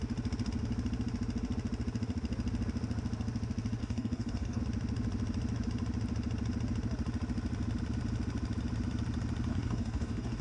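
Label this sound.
motorcycle engine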